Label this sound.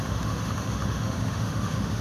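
aircraft engine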